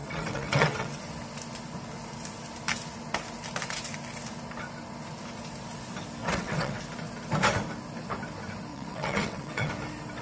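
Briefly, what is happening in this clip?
Komatsu hydraulic excavator's diesel engine running steadily while its bucket pushes through felled trees and brush, with repeated sharp cracks and snaps of breaking branches and wood.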